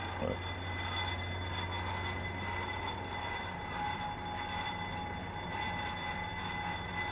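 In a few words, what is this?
departure bell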